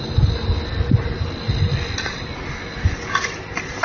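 Steady hiss with a light knock about a second in and a few small clicks and rustles near the end as the camera is moved and handled.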